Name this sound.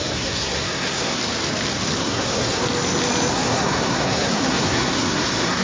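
hiss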